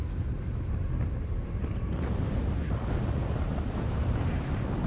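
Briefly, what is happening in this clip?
Wind buffeting the microphone of a camera on a moving bicycle: a steady, loud low rumble.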